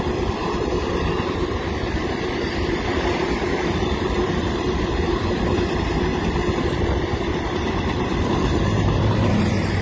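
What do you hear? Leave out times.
Union Pacific freight train of coal hopper cars rolling past at speed, a steady, loud sound of steel wheels on rail.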